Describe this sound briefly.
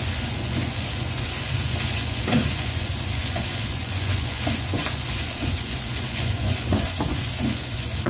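Rice frying and sizzling in a pan as it is stirred and tossed with wooden utensils, with small scrapes and taps, over a steady low hum.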